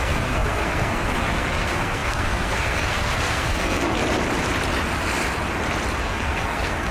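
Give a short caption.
Wind buffeting the microphone, a low rumble, over a steady wash of sea water.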